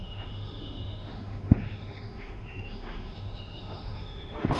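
Birds chirping over a steady low hum, with one sharp knock about one and a half seconds in. Near the end a cricket bat strikes the ball in a louder burst of knocks.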